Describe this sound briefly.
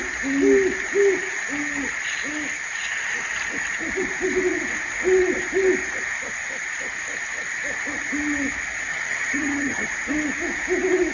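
Owls hooting, faint: short low hoots in runs, at two pitches, one a little higher than the other, with pauses between the runs.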